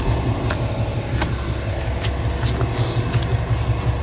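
A vehicle engine idling: a low, steady rumble, with a few light clicks scattered through it.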